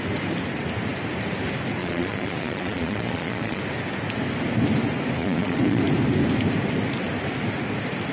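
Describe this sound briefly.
Steady rain falling on a wet paved street and puddles.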